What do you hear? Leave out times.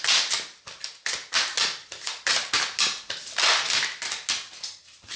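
Tarot cards being shuffled by hand.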